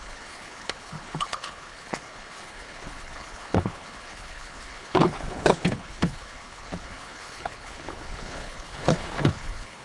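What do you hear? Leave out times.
Packaged food and bottles being handled in a plastic tool-case drawer, making a series of knocks and clicks.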